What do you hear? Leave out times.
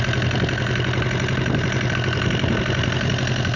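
Small wooden fishing boat's engine running steadily under way, a low hum with a fast, even beat.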